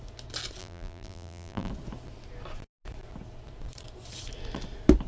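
Trading cards and their paper and plastic packaging being handled: rustling and crinkling, with a few sharp clicks about four and a half seconds in.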